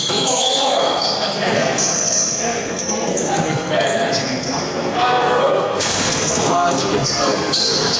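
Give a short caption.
Sounds of a basketball game in an echoing gym. A ball bounces on the hardwood floor again and again, sneakers give short high squeaks, and players and spectators call out and shout.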